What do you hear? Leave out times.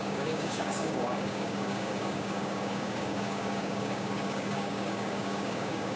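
A steady machine hum with a low held tone, of the kind a fan or air conditioner makes, runs without change.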